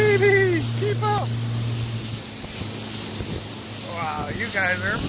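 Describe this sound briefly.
Yamaha outboard motor on a Boston Whaler running steadily at speed, a loud low drone over the rush of water and wind.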